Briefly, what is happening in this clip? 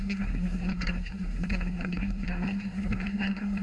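Cyclone no-till manure injector working through corn stalk residue: a steady mechanical hum with a fast crackle of stalks and soil thrown by the coulter blade.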